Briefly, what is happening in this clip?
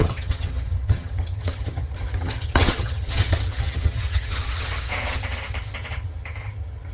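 Cardboard mini-helmet box being handled and turned over in the hands: crinkling, rustling and knocks.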